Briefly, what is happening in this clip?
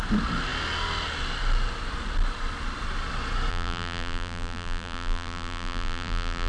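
Motorcycle engine running as the bike rides along, under a heavy rush of wind on the helmet-camera microphone.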